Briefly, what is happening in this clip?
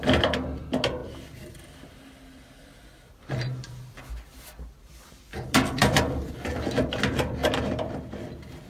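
Metal clicking and scraping from an immersion spanner working on the octagonal head of an immersion heater as it is tightened into a copper hot-water cylinder.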